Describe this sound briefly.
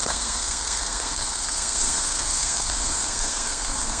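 Jerk chicken sizzling on a charcoal grill as it is brushed with a liquid basting sauce, a steady hiss with scattered small crackles.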